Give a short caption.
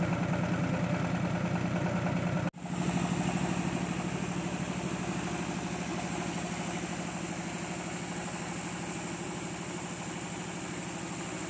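Coffee huller machine running: a steady mechanical drone with a fast, even pulse and a strong low hum. It is broken by four sudden brief dropouts, and after the last one a brighter hiss sits on top of the drone.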